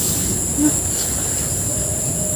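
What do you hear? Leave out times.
Steady high-pitched chirring of night insects, crickets, with a couple of faint soft rustles.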